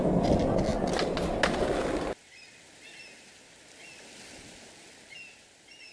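Skateboard wheels rolling, with a couple of sharp clacks, cutting off suddenly about two seconds in. After that, faint ambience with a few short, high chirps.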